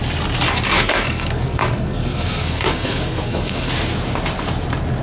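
Plastic cling film being peeled off delivery food bowls while plastic bags rustle: a steady crinkling with several sharp crackles.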